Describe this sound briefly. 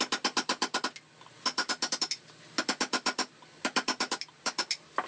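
Hand gouge cutting wood in quick short strokes.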